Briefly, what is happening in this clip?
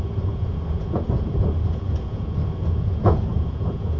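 Siemens Desiro HC electric multiple unit standing at the platform, running with a steady low hum and a faint steady whine above it. A few short knocks and clicks break in.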